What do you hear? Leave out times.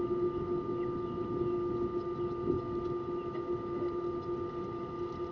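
A steady hum holding several fixed pitches over a faint wash of outdoor noise.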